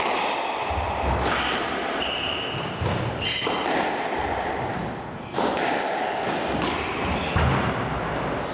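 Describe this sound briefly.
Squash rally: the ball is struck by rackets and thuds against the court walls again and again at an uneven pace, with short high squeaks of shoes on the wooden court floor in between.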